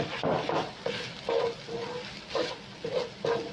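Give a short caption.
Minced chicken, diced potato and onion sizzling in a granite-coated non-stick wok.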